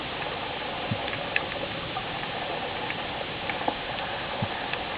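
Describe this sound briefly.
Underwater ambience heard through a camera housing: a steady hiss with scattered, irregular sharp clicks and crackles.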